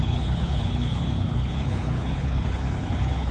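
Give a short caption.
Heavy-haul semi tractor's diesel engine running steadily and low under load as it hauls an oversize prestressed concrete bridge beam.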